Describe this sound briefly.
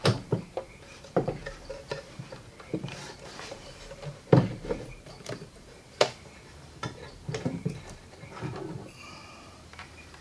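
Handling sounds of a battery module being worked out of its plastic pack case.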